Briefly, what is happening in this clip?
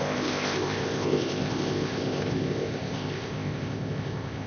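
A field of dirt-track modified race cars running at racing speed, their V8 engines loud throughout.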